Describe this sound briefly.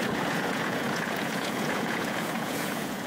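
Heavy rain falling steadily, heard from indoors through a window, with scattered light taps of drops.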